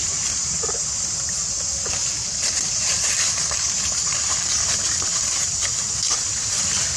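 Outdoor ambience: a steady high hiss with a low rumble underneath, and a few brief crackles or rustles about three seconds in and again near six seconds.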